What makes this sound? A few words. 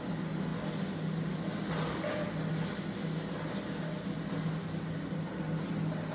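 blow moulding machine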